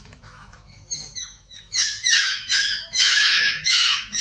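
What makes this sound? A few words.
monkey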